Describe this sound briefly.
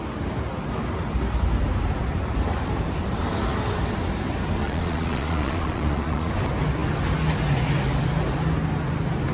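Road traffic passing on a city street: a steady wash of car engine and tyre noise.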